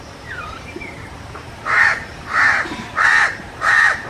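A crow cawing five times, harsh calls about two-thirds of a second apart, starting about one and a half seconds in.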